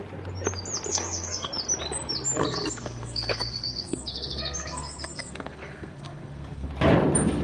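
A small bird chirping and trilling: a string of short high chirps and one fast trill, with faint scattered clicks below them. Near the end a loud rustling noise comes in.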